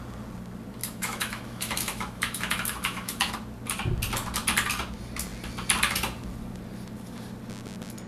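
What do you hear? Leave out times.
Computer keyboard typing in short bursts with pauses between, over a faint steady hum.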